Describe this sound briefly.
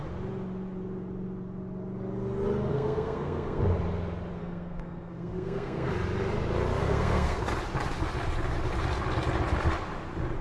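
Audi RS4 Avant's twin-turbo V6 through an Akrapovič exhaust, revving and accelerating, with its note repeatedly rising and falling in pitch.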